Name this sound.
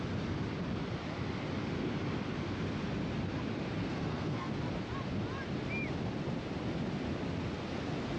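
surf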